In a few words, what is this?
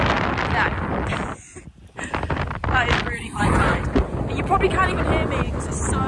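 wind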